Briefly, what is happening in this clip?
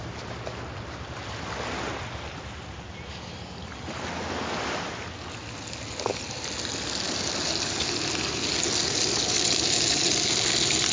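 Meat sizzling on a griddle over a two-burner camp stove.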